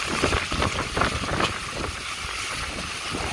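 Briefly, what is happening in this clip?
Strong wind buffeting the microphone in gusts, over rough sea water sloshing and splashing as waves wash over a swamped boat's upturned hull.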